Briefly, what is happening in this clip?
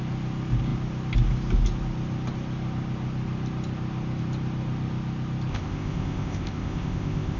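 Computer mouse clicks, a few scattered light ticks, over a steady low electrical hum.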